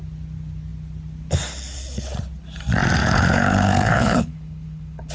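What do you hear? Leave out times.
English bulldog snoring.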